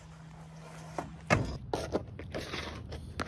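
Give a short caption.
Grind shoes knocking and scuffing as they land on and slide along park benches and playground equipment: a string of sharp knocks and thuds with short scrapes between them.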